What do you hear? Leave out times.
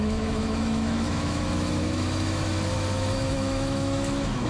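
Ford Escort Mk2's Cosworth BDG twin-cam four-cylinder rally engine under hard acceleration, heard from inside the car: its pitch climbs in each gear and drops sharply at each of several upshifts, over steady road noise from the gravel.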